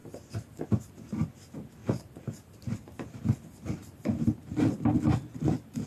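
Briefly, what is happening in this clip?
Corner shelf's tubular leg being screwed by hand into its connector through a wooden shelf board.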